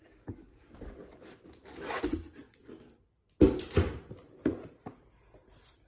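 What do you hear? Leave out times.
A cardboard shipping box being opened and unpacked by hand. Its cardboard flaps and contents scrape, rustle and knock.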